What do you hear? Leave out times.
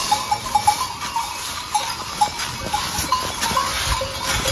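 Bells on a herd of goats clinking irregularly as the animals walk.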